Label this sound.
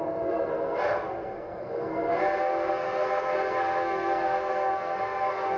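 steam whistle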